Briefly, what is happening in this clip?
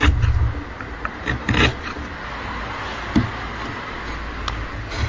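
Steel wood chisel pared by hand through dark hardwood end grain in a joint socket: a continuous scraping and shaving of the blade on wood, broken by several sharp clicks and knocks.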